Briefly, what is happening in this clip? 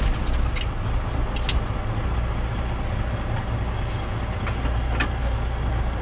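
Semi truck's diesel engine running under way, its engine note stepping up and down in pitch as it changes speed and gears.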